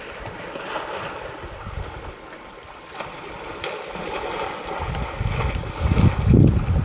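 Wind buffeting the microphone in low gusts, strongest about six and a half seconds in, over faint splashing of elephants wading and rolling in a waterhole.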